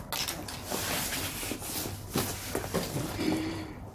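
Cardboard shipping box being handled and turned over: scraping and rubbing on its sides, with a few sharp knocks.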